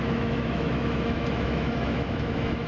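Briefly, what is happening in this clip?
Engine of a Maxxi WD3100 tracked rotary tiller running steadily as the machine drives.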